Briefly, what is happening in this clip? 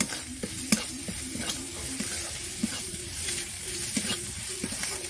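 Onion and spice masala sizzling in oil in a metal kadai while a metal spatula stirs and scrapes it, with sharp clinks of the spatula against the pan.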